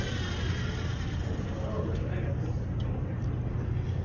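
LEGO Mindstorms EV3 robot's motors whirring as it drives and turns on a tabletop, over a steady low hum, with a few faint clicks in the second half.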